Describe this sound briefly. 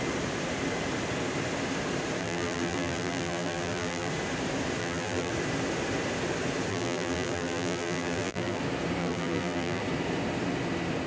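Steady in-flight noise inside a C-17 Globemaster III: the rush of its four turbofan engines and the airflow.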